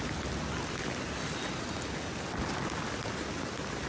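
Heavy rain falling steadily, with a few sharp louder drop ticks now and then.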